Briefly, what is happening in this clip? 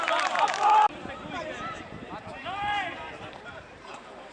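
Men shouting over one another on a football pitch, players and touchline spectators calling out during play. The shouting is loud in two long stretches, with scattered quieter calls in between.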